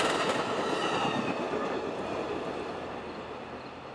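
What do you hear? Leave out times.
Three-car passenger train rolling past, its coach wheels clicking over the rail joints. The rumble fades steadily as the train moves away.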